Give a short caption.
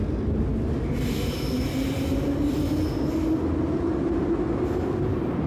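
Metro train pulling away from a station, heard from inside the car: the traction motors' whine rises steadily in pitch as it accelerates, over the rumble of the wheels.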